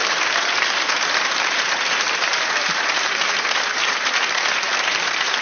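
Studio audience applauding, a dense steady clapping that holds at one level.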